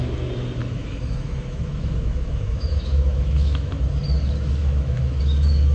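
Low, choppy rumble that swells about two and a half seconds in and eases near the end, with a few short, faint high chirps over it.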